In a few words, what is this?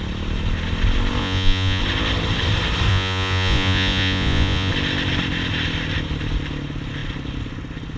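motorcycle engine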